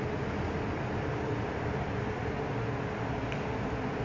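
MTR M-train (Metro-Cammell electric multiple unit) running alongside the platform behind platform screen doors: a steady rumble of wheels and traction equipment with a held hum over it.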